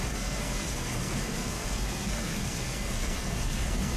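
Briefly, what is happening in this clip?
Steady rain falling in a thunderstorm, with a low rumble of thunder underneath.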